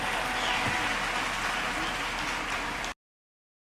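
Large audience applauding, a dense steady wash of clapping that cuts off suddenly about three seconds in.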